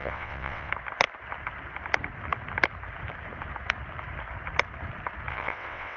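Hands handling lotus leaves and wet mud over a dug hole: a steady hiss and low rumble, broken by scattered sharp crackles and clicks.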